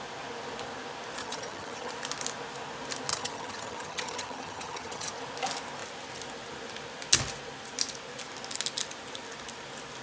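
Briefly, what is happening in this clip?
Small clear plastic bag crinkling and rustling in the fingers as it is opened.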